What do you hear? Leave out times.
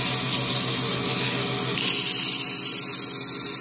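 Wood lathe running with abrasive paper held against the spinning apple-wood goblet stem: a steady hiss over the lathe motor's hum.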